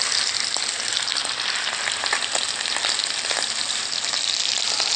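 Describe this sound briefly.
Raw beef steaks sizzling in a hot frying pan of fat, with a dense crackle of small spits.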